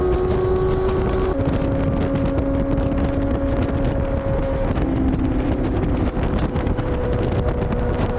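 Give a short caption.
Sport motorcycle engine accelerating hard.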